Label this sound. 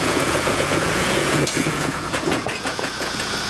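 jeep engine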